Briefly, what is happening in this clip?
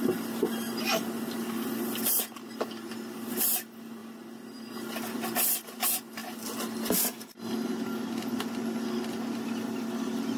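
Wet food being handled at a stainless-steel kitchen sink: squishing and dripping sounds as sliced potatoes and shredded vegetables are moved between bowls.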